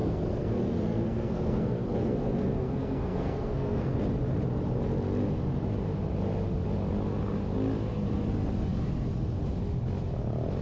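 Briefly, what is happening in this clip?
Sport ATV (quad) engine running under throttle as it is ridden, its revs rising and falling, with a steady low rumble of road and wind noise underneath.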